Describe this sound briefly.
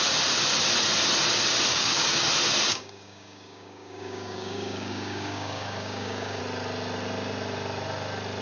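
High-pressure washer spraying.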